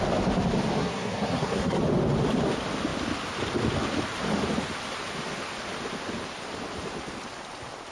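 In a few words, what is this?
thunderstorm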